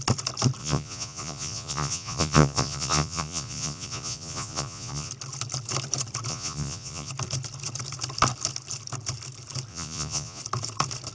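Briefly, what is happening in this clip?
Sea water slapping and splashing against a plastic sit-on-top kayak's hull as it is paddled, heard as a constant dense crackle of small knocks and clicks over a steady low hum.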